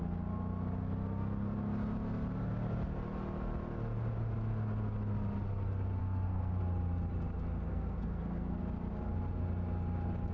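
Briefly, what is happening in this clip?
Porsche 911 flat-six engine running under way, heard from inside the car, its note rising and falling slowly as the throttle and revs change through the bends.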